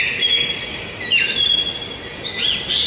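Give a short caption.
Songbirds singing outdoors in several bouts of short, high-pitched chirping phrases with pauses between them, over a faint steady background hiss.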